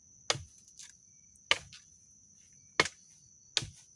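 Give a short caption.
Machete blows chopping wood, about nine sharp strikes at irregular intervals, over a steady high-pitched insect drone.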